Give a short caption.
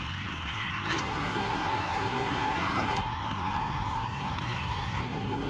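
Thirty-year-old hammer knife mower running steadily as it lightly cuts small weeds, its engine noise carrying a faint held whine. The sound shifts abruptly a few times.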